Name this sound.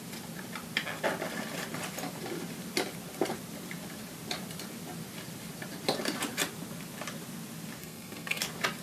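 toy packaging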